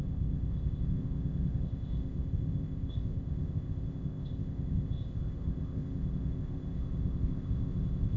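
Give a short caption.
Car interior noise while driving in slow traffic: a steady low rumble of engine and tyres heard from inside the cabin.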